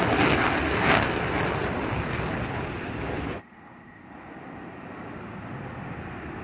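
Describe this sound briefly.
F-16 fighter jets' engines on the takeoff roll.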